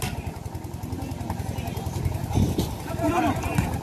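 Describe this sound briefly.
Volleyball rally on a sand court.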